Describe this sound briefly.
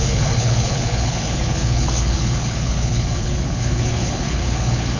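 NJ Transit PL42AC diesel locomotive pulling its train away: a heavy low engine hum with a faint tone slowly rising in pitch, fading steadily as the train moves off.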